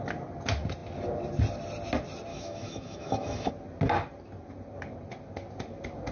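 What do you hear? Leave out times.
Hands patting and slapping a soft, stuffed roti dough between the palms, giving soft slaps at irregular intervals with rubbing in between.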